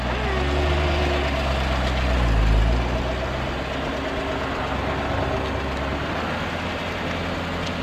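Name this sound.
car engine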